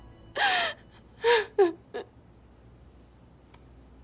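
A person crying: four short gasping sobs with falling pitch in the first two seconds or so.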